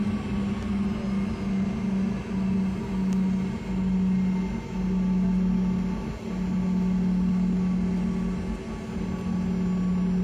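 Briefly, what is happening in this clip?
Cabin sound of a Boeing 717's two rear-mounted Rolls-Royce BR715 turbofans at taxi power: a steady rumble with a strong low hum and a fainter higher tone.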